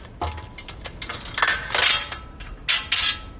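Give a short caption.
Small metal clicks and clinks as a wing nut is turned off a bolt and the back-support tube is worked loose from a steel bracket on a pipe-and-drape base.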